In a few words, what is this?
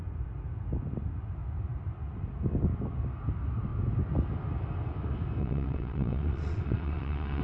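jet airliner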